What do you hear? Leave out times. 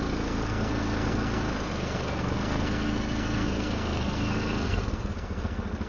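Tractor engine running steadily under way.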